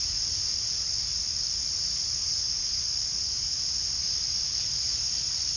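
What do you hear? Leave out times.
Chorus of crickets and other insects: a steady high trilling.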